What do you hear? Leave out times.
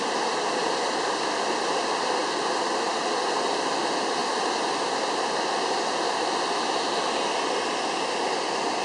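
Waterfall pouring over rock: a steady, unbroken rushing of falling water.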